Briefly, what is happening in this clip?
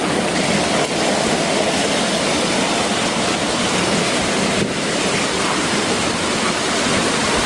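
Small forest stream running over the path, a steady rushing of water close by.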